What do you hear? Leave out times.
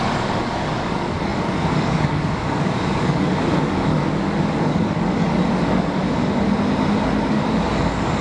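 A Mercedes-Benz OC 500 RF double-decker coach idling with a steady engine hum.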